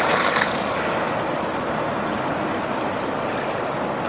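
The tail of a splash as a thrown magnet lands in the river, fading within the first half second. After that comes a steady, even outdoor background hiss.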